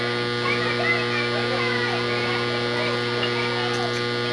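Steady electrical mains hum made of several fixed tones, with faint chatter from spectators over it.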